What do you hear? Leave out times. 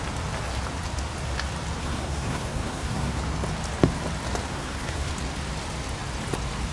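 Rain pattering steadily on an open umbrella overhead, with now and then a louder single drop striking it.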